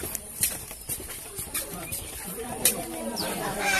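Footsteps on a concrete walkway, a series of short clicks about every half second, under faint voices of people talking; one voice grows louder near the end.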